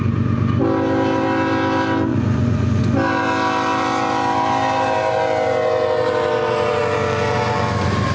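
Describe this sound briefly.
Freight train cars rolling past with a steady rumble and wheel clatter.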